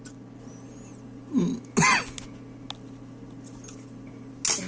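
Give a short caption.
FED-4 rangefinder camera's cloth focal-plane shutter being wound and released over and over with the back open: a run of sharp mechanical clicks and several short ratcheting winds.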